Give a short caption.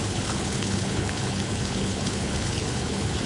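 Eggplant wedges and sliced onion frying in a pan: a steady sizzle with a few small pops, over a low steady hum.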